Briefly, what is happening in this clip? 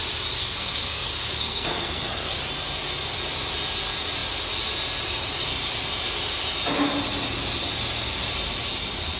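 Workshop machinery running steadily with a high whine, with two sharp metallic knocks.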